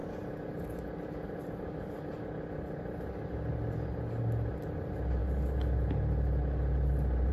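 Steady mechanical hum made of several even tones, joined about halfway through by a deeper low rumble.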